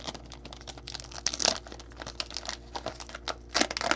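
Foil wrapper of a 2020 Topps Chrome Sapphire baseball card pack crinkling as it is torn open by hand, with irregular crackles, the loudest about one and a half seconds in and near the end.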